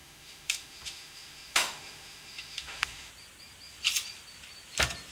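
Scattered light taps and clicks as a cat's claws and a plush catnip toy knock against a wooden slatted table, with a faint, rapid, high chirping trill in the background.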